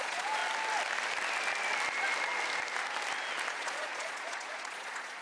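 Audience applauding and cheering after a joke, swelling at the start and tapering off near the end.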